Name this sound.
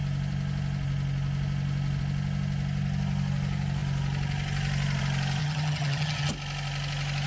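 car engine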